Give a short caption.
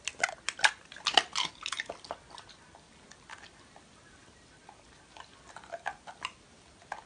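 Border Collie crunching ice cubes: runs of sharp crunches and clicks separated by short pauses.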